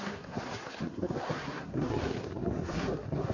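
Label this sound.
wading footsteps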